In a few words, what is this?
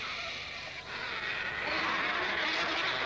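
vulture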